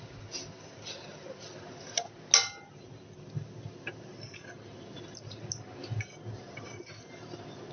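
Mostly quiet, with a few faint ticks and one sharper clink about two and a half seconds in: small kitchen utensil sounds as sauce is drizzled over a serving bowl.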